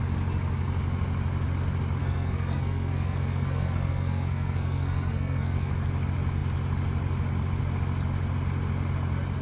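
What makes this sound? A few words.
machine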